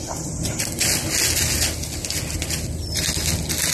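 Irregular rustling and crackling of dry leaves and twigs in undergrowth, with the loudest run of crackles near the end.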